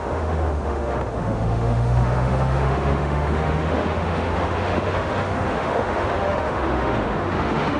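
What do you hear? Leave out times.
Polaris Slingshot's engine running as it is driven along a street, with heavy wind rushing over the microphone from the open cockpit and hood.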